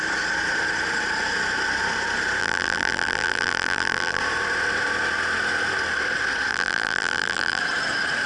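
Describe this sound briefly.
Racing go-kart lapping an indoor track.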